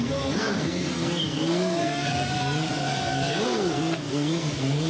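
Stunt motorcycle engine revving up and down in quick, repeated blips. Through the middle it holds a long steady high note for about two seconds.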